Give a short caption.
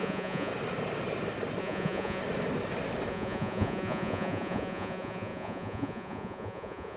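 Passenger coaches rolling past, their wheels running on the rails.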